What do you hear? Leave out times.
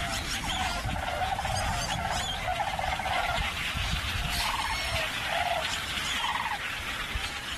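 A flock of sandhill cranes giving their rolling, rattling calls over and over, many birds overlapping, with fainter high chatter of a blackbird flock above them.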